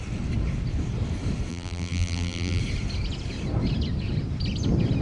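Wind buffeting the microphone as a steady low rumble, with a few short high chirps in the second half.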